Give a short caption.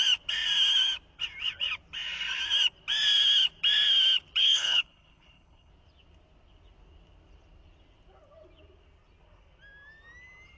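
Young falcons screaming over and over in harsh, wailing calls: nestlings begging and competing over food at the nest.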